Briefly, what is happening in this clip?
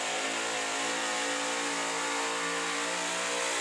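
Gas-engined 4x4 pickup truck in a truck pull, its engine held at high revs under load as it drags the weight-transfer sled down the track. The engine note stays steady and loud throughout.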